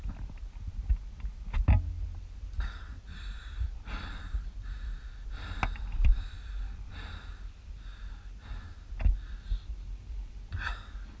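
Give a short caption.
Wind buffeting an action-camera microphone.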